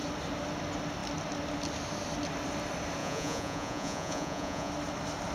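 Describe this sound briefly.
Steady ambience of a large indoor hall: a constant hum and an even background noise with faint, indistinct voices.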